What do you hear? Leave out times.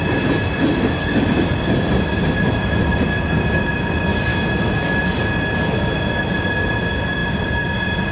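Freight train cars rolling past on a curve, their steel wheels squealing against the rail in several steady high tones over the rumble of the train.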